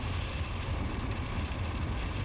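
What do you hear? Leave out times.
Freefall wind rushing over a camera microphone during a skydive: a loud, steady rush with a heavy low rumble.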